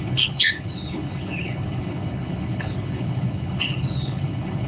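Alexandrine parakeet giving two short, sharp, high-pitched calls about half a second in, followed by a few faint chirps, over a steady low hum.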